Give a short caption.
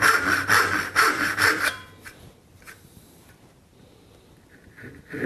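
Brass-backed dovetail saw cutting angled kerfs in a walnut board held in a vise.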